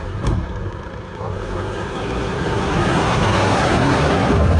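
Police car driving up over cobblestones, its tyre noise and engine rumble growing louder, loudest about three to four seconds in.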